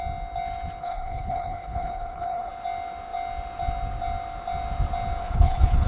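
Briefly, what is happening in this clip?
A Japanese level-crossing warning bell rings without a break, a quick repeating ding on one pitch with overtones.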